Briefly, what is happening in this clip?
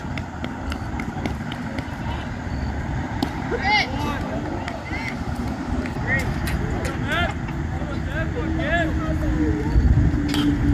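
Youth baseball game ambience: scattered voices of players and spectators calling out, over a low steady rumble, with a few sharp knocks.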